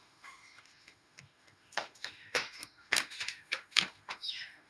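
Short rustles and clicks of eggplant leaves and stems being handled, starting about two seconds in and coming irregularly, several a second.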